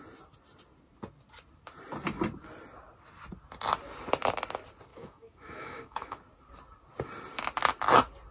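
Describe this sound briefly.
Hoodie fabric being torn apart by hand in several irregular ripping pulls, with cloth rustling and handling in between.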